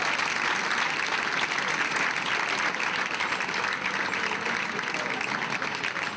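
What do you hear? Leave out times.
Large crowd applauding, a dense, steady clapping that holds at an even level throughout.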